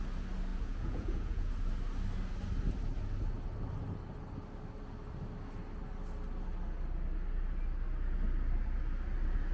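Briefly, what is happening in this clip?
City street traffic on wet road.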